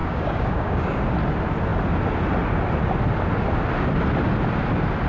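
Strong wind blowing steadily, a continuous rushing noise with a deep rumble.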